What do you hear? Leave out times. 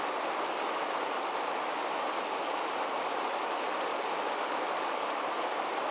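River water pouring over a weir, rushing loudly and steadily with no change.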